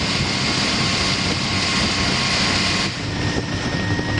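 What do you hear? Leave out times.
Suzuki outboard motor running steadily at speed, a droning engine note with a thin whine above it, under wind noise on the microphone.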